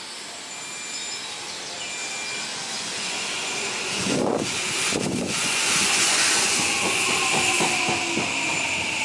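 Odakyu 3000-series electric train pulling in alongside the platform and braking. The noise grows as it nears, with two louder rushes as the front passes about halfway through. After that the motor whine falls in pitch as the train slows, over a high steady hiss and wheels clicking over the rail joints.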